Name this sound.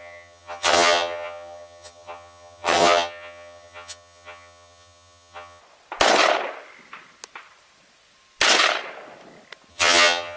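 rifle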